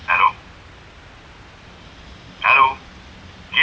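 A man's voice coming thinly through a telephone earpiece, speaking three short words with pauses between, the last a quick pair near the end.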